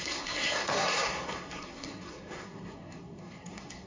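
Hands rummaging in a fabric pencil case, markers and pens rustling and clicking against each other. The noise is loudest about a second in, then thins to faint scattered clicks over a low steady hum.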